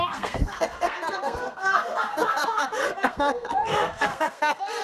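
Several young men laughing and yelling loudly without words, breaking out suddenly. There are a couple of low bumps from the camera being knocked about in the first two seconds.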